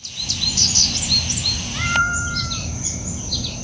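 Birds chirping in short high calls, thickest in the first second and a half, with a brief held whistle about two seconds in, over a steady thin high whine and a low outdoor rumble.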